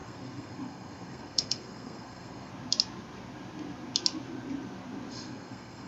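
Computer mouse clicking: three quick double-clicks about a second and a quarter apart, then a fainter single click, over a faint low room hum.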